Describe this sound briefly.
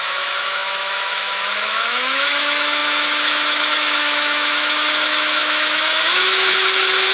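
Cordless drill motor whining as it spins an empty line spool on a bolt, winding fishing line off a reel.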